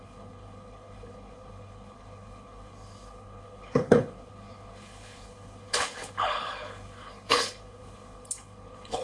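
Steady low electrical hum of a small room, with scattered short sounds of someone tasting a sip of beer: one sharper, louder sound about halfway through, then several softer breaths and mouth noises in the last few seconds.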